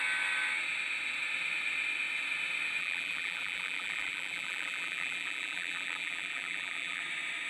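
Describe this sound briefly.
Sound decoder in an Athearn Ready-to-Roll HO-scale SD40-2 model playing diesel engine sound through its small speaker as the locomotive runs.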